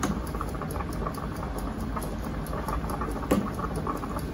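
A large steel pot of chicken rice porridge boiling, with a dense bubbling patter of small pops, as a ladle skims it. A single louder knock about three and a half seconds in.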